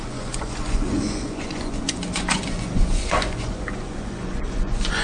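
Light clicks and taps of a cylindrical sea salt container being shaken over a bowl of flour and set down on a granite counter, with one sharper knock about three seconds in.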